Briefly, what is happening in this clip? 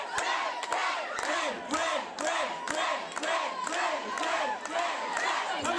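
A crowd shouting and cheering.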